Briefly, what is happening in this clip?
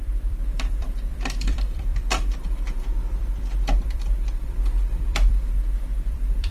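Scattered small clicks and taps of a screwdriver and fingers on a graphics card as screws are driven into the plastic fan shroud, over a steady low hum.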